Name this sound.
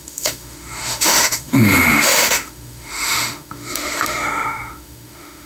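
breathing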